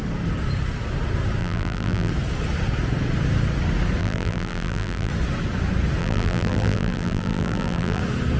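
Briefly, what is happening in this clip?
Steady city road traffic: vehicle engines and tyre noise in a continuous low rumble that swells as vehicles pass.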